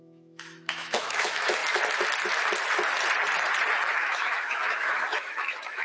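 A guitar's last chord rings out and dies away. About half a second in, an audience starts applauding; the clapping is dense at first and thins out near the end.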